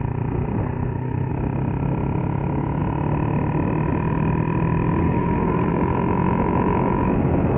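Honda XRM Fi motorcycle engine with a 57 mm bore kit running hard at steady speed on a speed run, getting gradually louder, with wind rushing over the microphone. A steady high whine sounds over it and fades out near the end.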